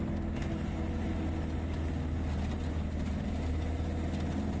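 Car engine running steadily with a deep drone, heard from inside the cabin while the car drives up a road that keeps climbing.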